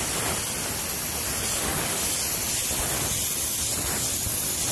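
Gravity-feed paint spray gun hissing steadily as it lays very light, dry passes of base coat over a sanded spot to blend it in.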